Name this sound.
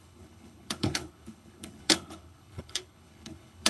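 hamster cage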